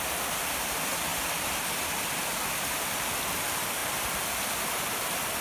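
Steady rush of a mountain creek cascading over a sloping bare rock face at the head of a slide waterfall.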